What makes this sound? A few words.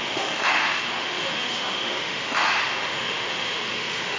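knocking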